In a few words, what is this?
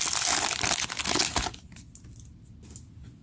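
card pack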